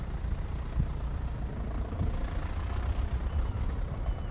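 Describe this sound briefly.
A car driving slowly past close by.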